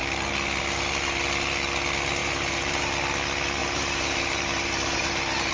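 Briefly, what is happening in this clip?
Diesel tractor engine running steadily at constant high revs under full load, straining in a tug-of-war pull hard enough to lift the tractor's front wheels off the ground.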